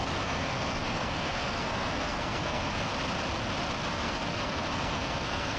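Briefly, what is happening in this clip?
Floodwater discharging from a dam's spillway and plunging into the river below: a loud, steady, unbroken rushing noise.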